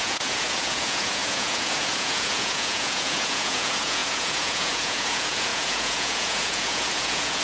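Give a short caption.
Torrential rain pouring down steadily, a dense even hiss of the downpour.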